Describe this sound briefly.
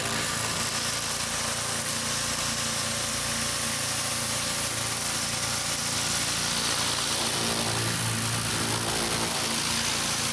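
Pressure washer running steadily: an even engine hum under the hiss of the high-pressure water jet blasting algae off white vinyl fence panels.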